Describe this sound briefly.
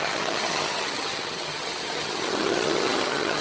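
Seibu 20000 series electric train standing at a station platform, its equipment humming steadily.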